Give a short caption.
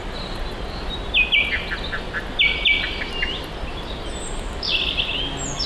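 Songbirds singing.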